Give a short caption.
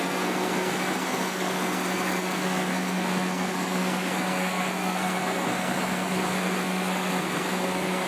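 Onan 70 kW stationary generator set with its LP-fuelled International Harvester V549 V8 engine, running steadily with an even, unbroken hum.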